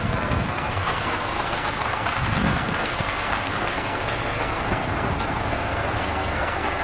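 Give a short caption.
A bus engine running close by, a steady rumble.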